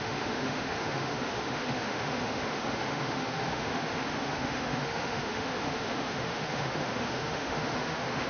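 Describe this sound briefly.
Shallow stream rushing steadily over a small cascade of rocks.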